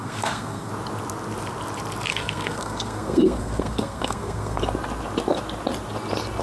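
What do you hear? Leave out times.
A person chewing and biting a burger close to the microphone: irregular small clicks of chewing.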